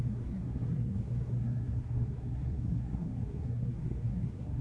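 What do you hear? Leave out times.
Drag-racing motorcycle engine idling steadily at the starting line: a low, even rumble with no revving.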